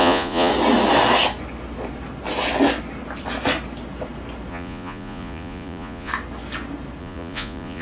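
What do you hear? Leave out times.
A person slurping jjajangmyeon noodles in several noisy sucking pulls.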